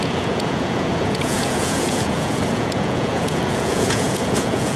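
Tokaido Shinkansen train running at speed, heard from inside the passenger car: a steady rumble and rush of rolling and wind noise, with a brief rise in hiss about one and a half seconds in.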